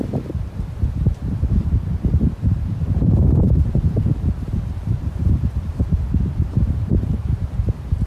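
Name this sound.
wind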